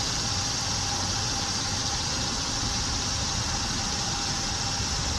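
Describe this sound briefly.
Steady high-pitched insect chorus, an unbroken drone.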